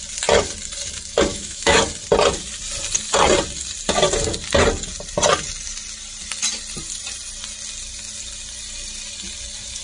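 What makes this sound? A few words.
frying pan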